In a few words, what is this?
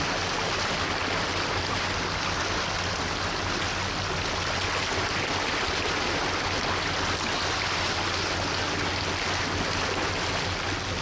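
water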